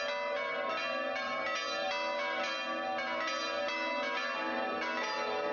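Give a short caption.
Full peal of a five-bell Italian church ring in A, all bells swinging together.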